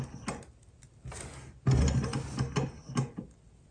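A small alpha-type hot-air Stirling engine is turned over by hand: a few light clicks, then a sudden knock about two seconds in and about a second of clattering from its flywheel, pistons and linkage before it stops. The engine is new and still stiff, not yet hot enough to keep running on its own.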